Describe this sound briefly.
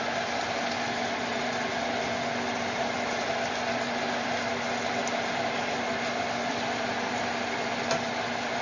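A chicken and vegetable stir-fry sizzling in a pan on a gas stove, with occasional sharp clicks over a steady hum.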